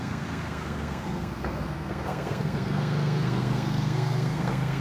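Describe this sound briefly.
A motor vehicle's engine running.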